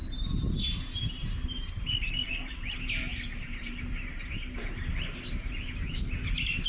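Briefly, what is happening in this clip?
Wild birds chirping and calling: many short chirps and whistles.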